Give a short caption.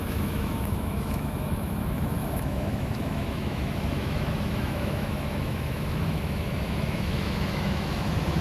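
Steady rumble of traffic and semi-truck diesel engines, with no horn sounding.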